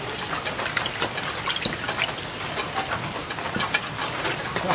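Hand swishing and squeezing chopped ash gourd leaves in a bowl of water, with irregular small splashes and sloshing.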